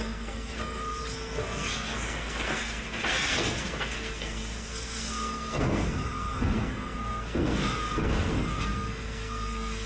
just curious how it sounds with another microphone
(SD702, AT BP4025)
Maribor, Slovenia, 28 May 2012, ~14:00